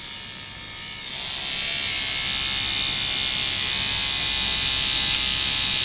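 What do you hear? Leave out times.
Finishing Touch Flawless battery-powered facial hair trimmer running with a steady high-pitched whine and buzz as its head is moved over fine hair on a finger.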